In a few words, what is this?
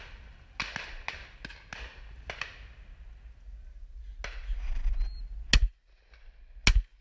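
shotgun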